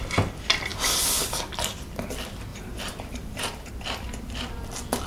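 Close-miked chewing of a mouthful of rice mixed with raw vegetables: crisp crunches and wet mouth clicks, with a longer crunchy stretch about a second in.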